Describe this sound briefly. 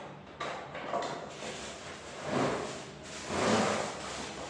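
Handling noise from unpacking: plastic packaging and parts rustling and rubbing, irregular.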